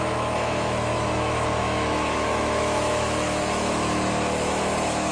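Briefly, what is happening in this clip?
Pulling truck's engine at full throttle under load.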